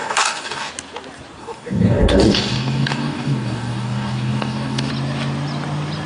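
A softball bat striking a tossed ball with a sharp crack about half a second in. Later a low rumble gives way to a steady low hum, with a few light clicks near the end.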